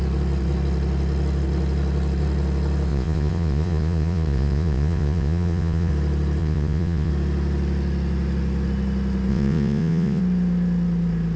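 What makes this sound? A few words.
car exhaust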